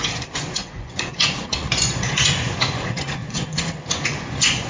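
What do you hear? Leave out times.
Eating sounds: an irregular run of quick clicks and taps of utensils against dishes.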